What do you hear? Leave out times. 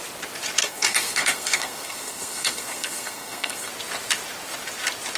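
Irregular small clicks and light taps of a hand tool working on the connector hardware at the edge of a Commodore Amiga 1200 motherboard, with the board being handled.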